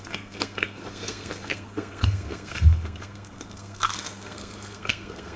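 Close-up eating sounds: fried chicken being bitten and chewed, with scattered crisp crunches and a couple of soft, low mouth thuds.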